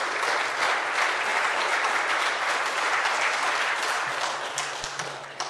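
Audience applauding, a dense clapping that fades away near the end.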